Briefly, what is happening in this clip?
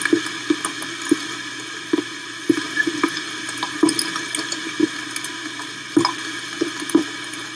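Rain falling steadily.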